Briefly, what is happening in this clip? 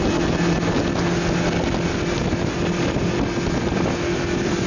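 Motorboat engine under way.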